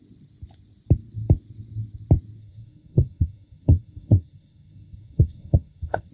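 Stylus tapping on a tablet surface while handwriting an equation: about a dozen faint, short, sharp taps at uneven intervals, over a faint steady low hum.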